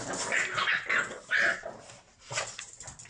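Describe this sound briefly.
Two Boston terriers, one a five-month-old puppy, whining, yipping and barking as they greet and wrestle, with claws clicking and scrabbling on tile and glass.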